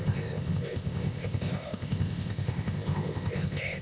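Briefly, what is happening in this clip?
Four-wheeler (ATV) engine running steadily at low speed. A few brief shouts or calls break in.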